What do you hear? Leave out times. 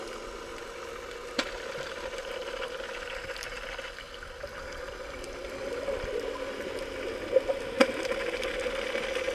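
Underwater sound of snorkelling heard through a GoPro's waterproof housing: a muffled, steady water wash with a constant low drone, broken by a few sharp knocks.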